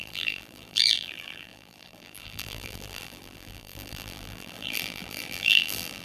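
Indian ringneck parakeet wings flapping as a bird flutters about the aviary wire and onto a hand, with two short, sharp parakeet squawks, one about a second in and one near the end.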